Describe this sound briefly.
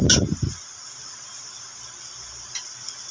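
Raw fish pieces being mixed with seasonings by hand in a ceramic bowl.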